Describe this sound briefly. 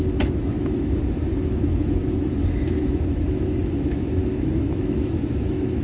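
Airliner cabin noise while taxiing: the jet engines' steady low rumble and hum.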